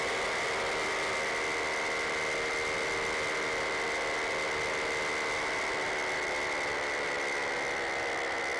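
Paramotor engine and propeller running steadily at cruise in flight, heard loud and close from the pilot's harness: an even engine drone with a strong steady high-pitched whine above it.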